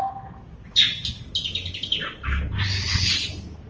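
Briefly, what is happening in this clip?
Caged songbird calling.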